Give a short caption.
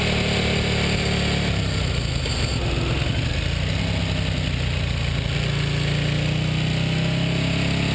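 Ducati superbike's V-twin engine running under way, heard from low on the front of the bike with wind rush.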